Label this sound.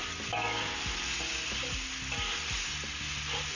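wok stir-frying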